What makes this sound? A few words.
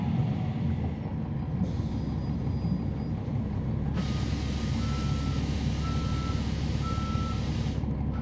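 bus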